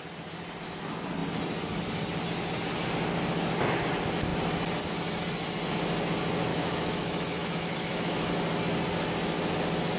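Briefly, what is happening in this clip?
Production-line conveyor machinery running: a steady hum over a hiss.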